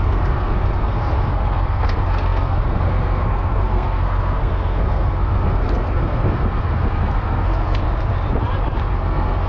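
A fishing trawler's engine running steadily, a deep constant drone, with a few faint clicks.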